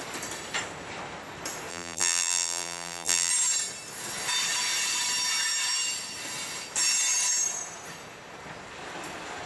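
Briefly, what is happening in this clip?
Freight train of CSX covered hopper grain cars rolling past at close range: a steady rumble and clatter of steel wheels on the rails. High-pitched wheel squeal comes and goes.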